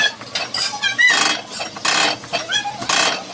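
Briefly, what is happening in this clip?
Diesel injector nozzle from a Komatsu 3D84 engine being tested on a hand-lever nozzle tester.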